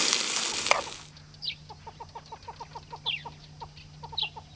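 Sausages sizzling in a frying pan on a gas camp stove, cut off abruptly after about a second and a half. Then a quieter string of short, rapid bird-like calls with a few falling whistles over a low steady hum, which stops suddenly near the end.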